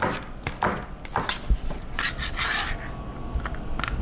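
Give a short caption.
Chef's knife chopping a thin egg omelette into strips on a cutting board: irregular sharp knocks of the blade striking the board.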